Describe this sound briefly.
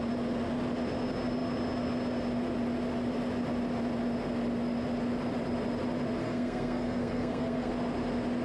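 Steady rushing in-flight noise of jet aircraft heard from inside the cockpit.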